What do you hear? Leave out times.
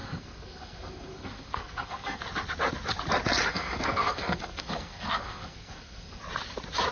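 Two Carpathian Shepherd dogs play-fighting: heavy panting mixed with irregular scuffles and short knocks as they wrestle.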